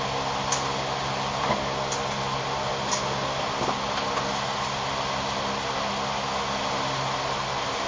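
Steady motor hum, with a few faint light clicks in the first half.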